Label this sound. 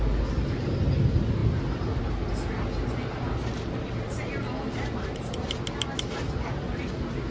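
background noise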